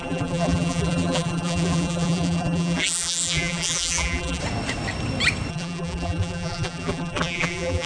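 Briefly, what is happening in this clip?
Long-tailed macaques screaming: shrill calls that drop in pitch.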